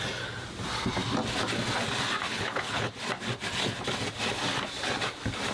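Rubbing and handling noises, with many small clicks and knocks, from hands working at the plastic flush control panel of a Thetford C250 caravan toilet while it is being cleaned.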